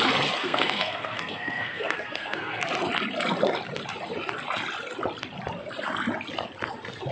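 Fast, shallow river current rushing and splashing past a small wooden paddle boat, with the splash of the wooden paddle dipping into the water.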